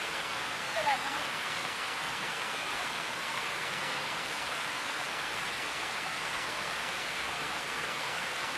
L'Aquila, Fontana delle 99 Canelle - 2017-05-22 06-99 Cannelle
L'Aquila AQ, Italy, 22 May 2017